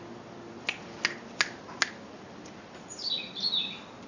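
Four sharp clicks about a third of a second apart, then near the end a short bird call of quick chirps falling in pitch.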